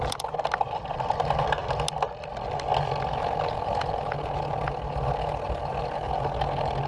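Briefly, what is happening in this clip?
Steady rolling noise and rumble of wheels travelling over a concrete path.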